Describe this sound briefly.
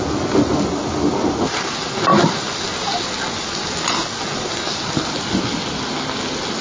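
A large metal steamer lid clanks as it is lifted off the pot, with a steady faint hiss underneath.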